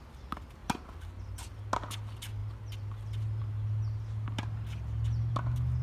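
Tennis balls being struck by racket strings and bouncing on the hard court: several short, sharp pocks at uneven intervals. A steady low hum grows louder in the background from about one and a half seconds in.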